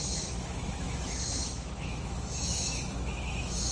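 Insects calling: a high buzzing pulse about half a second long repeats roughly every second and a quarter, with a second, lower-pitched caller pulsing between them.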